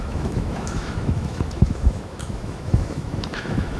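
Soft footsteps and clothing rubbing picked up by a clip-on lapel microphone: irregular low thumps with a few faint clicks.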